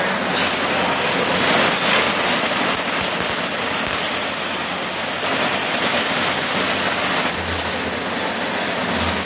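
MIG welding arc crackling and hissing steadily, fed by a MIG-MAG 350N G-KR inverter welder and wire feeder. A low throb comes and goes near the end.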